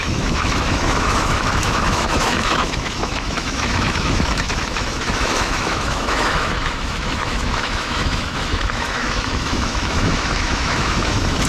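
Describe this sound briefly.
Mountain bike riding fast over a rough dirt trail: steady wind rush on the microphone, with tyre noise and the bike rattling over bumps in many short clicks and knocks.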